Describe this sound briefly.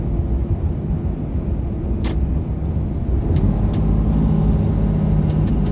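Mercedes-Benz Actros semi-truck heard from inside the cab while driving at motorway speed: a steady engine and road rumble.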